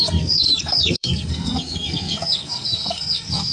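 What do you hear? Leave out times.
A brood of baby chicks peeping constantly: a dense stream of rapid, high, downward-sliding peeps.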